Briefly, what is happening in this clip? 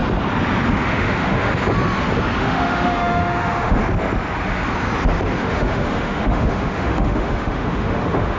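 Dense aerial fireworks barrage: a continuous rumble of many overlapping shell bursts and crackles.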